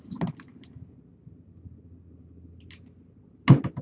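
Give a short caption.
Scattered sharp clicks and taps, like something small being handled or tapped.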